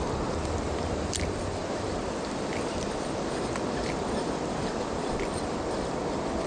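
Steady rushing of a mountain river, with a single sharp click about a second in.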